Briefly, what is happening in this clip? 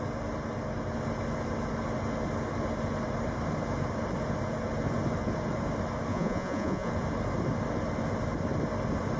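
Heavy engine running steadily at a constant speed, a continuous low rumble with a faint hum that comes and goes.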